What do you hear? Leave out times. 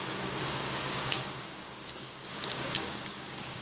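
Plastic toy car being snapped back together by hand, with handling rustle and sharp plastic clicks.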